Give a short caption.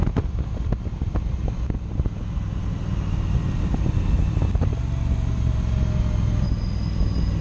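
Triumph Bonneville T120 parallel-twin engine running under way, with heavy wind rush on the microphone.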